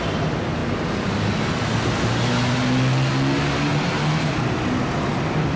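Busy street traffic, a steady wash of engines and tyres. A motorcycle engine passes close by between about two and four and a half seconds in.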